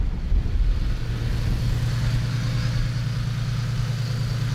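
Nissan 370Z's VQ-series V6 with a muffler-deleted exhaust, running steadily at low revs just after a hard jump-start, with a steady low drone.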